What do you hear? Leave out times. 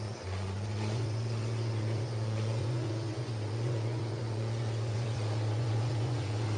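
Army truck engine running steadily under load through mud.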